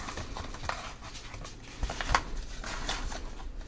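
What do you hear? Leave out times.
Yellow paper mailing envelope being handled and searched: faint, scattered rustles and crinkles of paper as a carded pin is drawn out.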